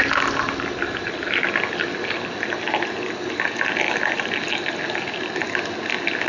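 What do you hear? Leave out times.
Tea poured from a glass teapot into a glass cup.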